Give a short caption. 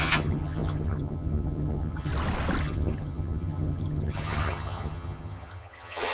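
Ocean surf over a steady low rumble.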